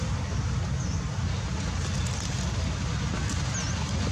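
Steady outdoor background noise, a low rumble under an even hiss, with two faint high chirps and a few light ticks.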